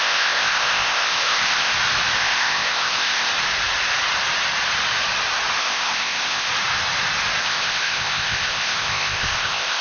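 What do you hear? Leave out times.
Waterfall: the steady, unbroken rush of falling water.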